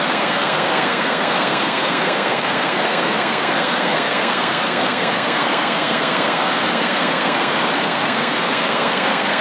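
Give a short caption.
Shallow mountain torrent rushing over stones and riffles: a steady wash of water noise.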